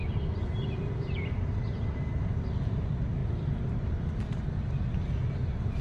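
Outdoor ambience: a steady low rumble with short high bird chirps scattered through it.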